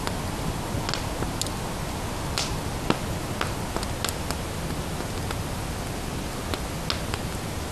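Wood campfire crackling: irregular sharp pops and snaps over a steady faint hiss.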